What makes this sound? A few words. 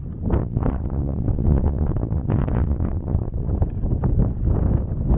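wind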